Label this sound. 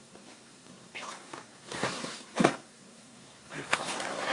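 handling noise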